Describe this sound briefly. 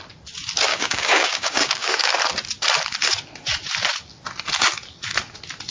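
Small clear plastic bags of diamond painting drills crinkling as they are picked up and sorted by hand, in a run of irregular crackles.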